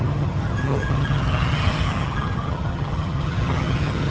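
Steady low rumble of vehicle engines.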